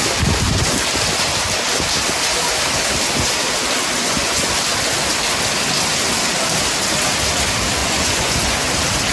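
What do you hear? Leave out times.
Heavy rain falling steadily, a dense even hiss.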